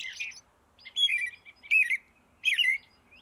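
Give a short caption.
A small songbird chirping over and over.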